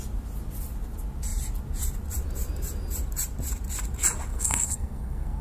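Threaded tail cap of a Convoy M4U flashlight being unscrewed by hand: a series of short, scratchy scrapes from the threads, growing louder and closer together before stopping about four and a half seconds in.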